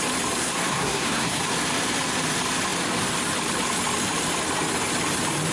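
Hightex 204-370-DP post-bed double-needle triple-feed industrial sewing machine running steadily, stitching heavy upholstery material.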